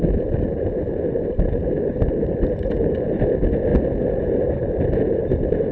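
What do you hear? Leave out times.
Steady, muffled rush of wind and road noise on a bicycle-mounted action camera's microphone while riding at speed.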